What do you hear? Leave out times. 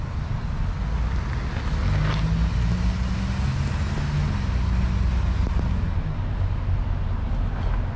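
Steady low rumble of distant road traffic.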